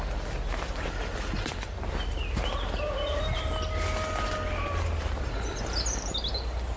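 Birds calling and singing in woodland over a steady low rumble, with one sharp click a little under one and a half seconds in.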